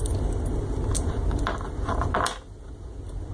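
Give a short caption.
Small stepper motor driver boards with metal pin headers being set down one by one on a desk.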